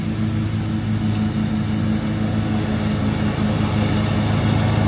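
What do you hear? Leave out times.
Kubota Z726X zero-turn mower running steadily while mowing, with the deck blades and the PV18 catcher's vacuum blower turning: a steady engine hum with a faint high whine.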